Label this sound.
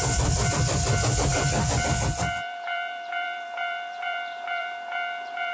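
level crossing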